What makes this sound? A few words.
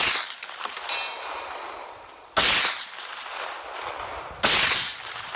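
rifle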